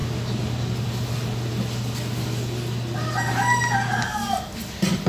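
A rooster crowing once, a single drawn-out call about three seconds in that rises, holds and falls away. A steady low hum sits underneath until just after the crow, and there are a couple of small knocks near the end.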